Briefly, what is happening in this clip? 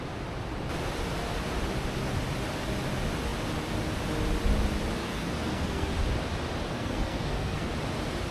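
Rushing water of a rocky mountain stream, a steady loud rush with no break.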